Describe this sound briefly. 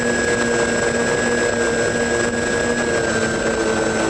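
Radio-controlled model airplane's motor and propeller running steadily at flying speed, heard from a camera on board, with wind rushing past.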